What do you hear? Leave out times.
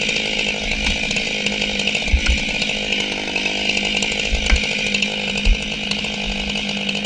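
Stihl MS 461 chainsaw, ported with a reshaped combustion chamber and muffler mod, cutting into a tree trunk under load, its revs wavering.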